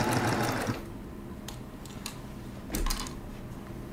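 Domestic sewing machine stitching through a pieced quilt block, stopping about a second in; then a few faint clicks.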